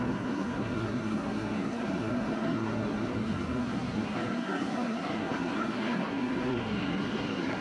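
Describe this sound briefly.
A steady low machine hum at an unchanging pitch.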